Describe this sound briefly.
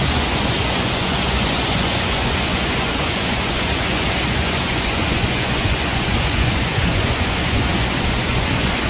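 Large waterfall crashing into a rocky plunge pool: a loud, steady rush of water.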